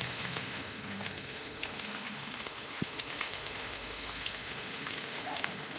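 Rain falling steadily, with many single drops ticking sharply close by.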